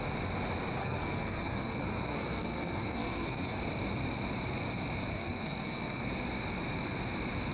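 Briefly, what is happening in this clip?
Night chorus of crickets trilling steadily in two high, unbroken pitches, with faint regular chirps above them.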